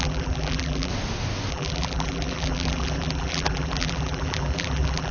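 Steady hiss of outdoor background noise with a low rumble underneath, and faint rustles of trouser fabric as a pocket pouch is handled.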